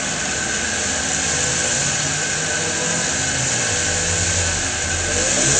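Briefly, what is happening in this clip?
Mini window motor, a small reed-switch-timed pulse motor, spinning with a hissing hum that grows steadily louder.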